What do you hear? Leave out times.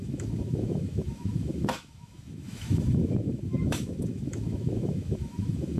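An axe chopping firewood.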